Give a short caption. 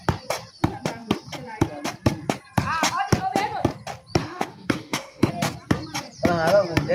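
Football being juggled with the feet: a quick, steady run of light taps as the ball is kept off the ground, with voices talking in the background.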